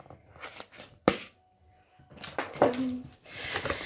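A cardboard subscription box being opened by hand: light rustling, one sharp snap a little over a second in, then cardboard scraping and rustling as the lid comes off.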